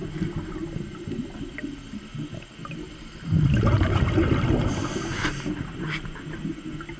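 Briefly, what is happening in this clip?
Scuba diver's regulator breathing underwater.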